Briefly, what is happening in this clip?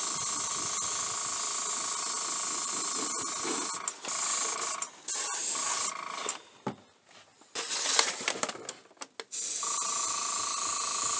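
Airbrush spraying water-based paint: a steady hiss with a faint steady tone underneath.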